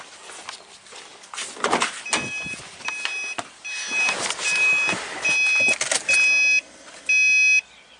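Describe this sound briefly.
2009 Subaru Forester.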